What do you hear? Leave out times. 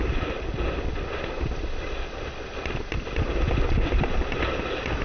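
Wind buffeting the camera's microphone and rough road noise while riding along a street, full of rapid crackling and knocking.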